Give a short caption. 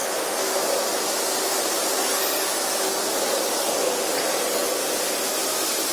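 Leadwell MCV 1300iS vertical machining centre milling a metal block with an end mill under heavy flood coolant: a loud, steady hiss of cutting and coolant spray with a faint hum underneath. A very high whine dips and returns several times.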